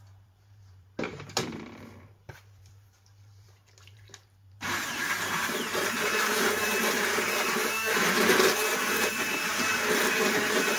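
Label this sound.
immersion blender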